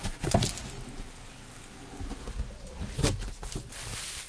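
Cardboard shipping carton and plastic bubble wrap being handled: the wrap rustles and crinkles as it is pulled off a large boxed package, with two dull knocks from the boxes, about half a second in and again just past three seconds.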